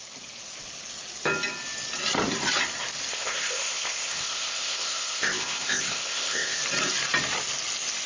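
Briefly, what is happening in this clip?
Venison backstrap pieces sizzling in butter and olive oil in a cast-iron skillet.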